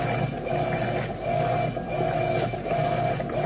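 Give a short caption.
Electrolux LT12F top-loading washing machine agitating a soaked load.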